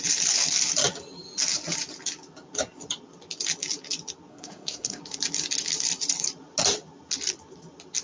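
Plastic noodle packaging crinkling and rustling in the hands in irregular bursts, with one sharp snip about six and a half seconds in as scissors cut the wrapper open.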